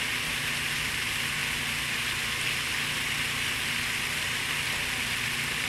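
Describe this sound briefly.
Large park fountain running, its water jets falling into the pool as a steady rushing hiss, with a faint steady low hum beneath.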